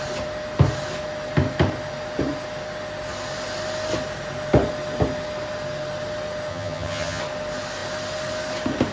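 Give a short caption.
Bagless canister vacuum cleaner running steadily with a constant whine over its rushing air, its floor brush pushed across a laminate floor.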